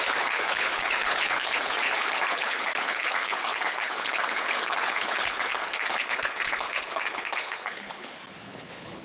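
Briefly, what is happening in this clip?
Audience applauding.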